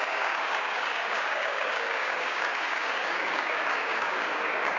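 Spectators applauding steadily after a point is won in a table tennis match.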